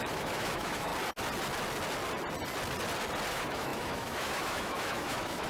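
Wind rushing and crackling over the microphone of a camera on a moving motorcycle, a loud steady haze that drowns out the engine. The sound cuts out for an instant about a second in.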